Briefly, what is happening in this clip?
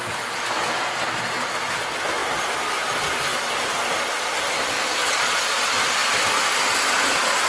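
Prewar Lionel 265E O-gauge toy train running on O track: the steady hum of its electric motor with the clickety-clack of the wheels over the rail joints, kept very quiet by homosote under the track.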